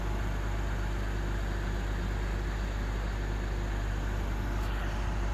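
Diesel engine of a 100-ton Sany crawler crane idling steadily at low throttle.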